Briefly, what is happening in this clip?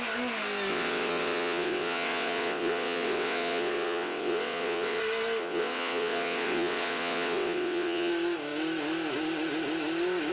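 Telehandler engine revving up and down over and over.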